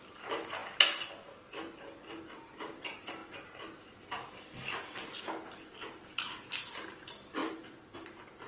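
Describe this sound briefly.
Close-up chewing of a bite of crispy fried chicken sandwich: irregular crunching clicks and crackles of the breaded coating.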